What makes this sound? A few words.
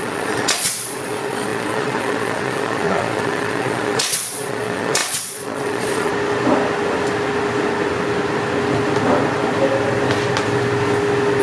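nail gun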